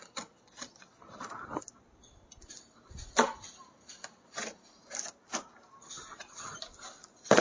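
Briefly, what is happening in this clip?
A small hand-held cutter scraping and slicing the packing tape on a cardboard box, with the cardboard rustling and knocking in scattered short scrapes and clicks.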